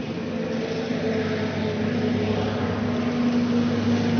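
Hero XPulse 200 4V's single-cylinder engine running at a steady pitch as the motorcycle rides up, growing louder as it comes near.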